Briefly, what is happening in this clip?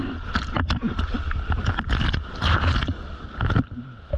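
Sea water sloshing and splashing close around a GoPro held at water level in the surf, with choppy whitewater and many sudden splashes against the camera.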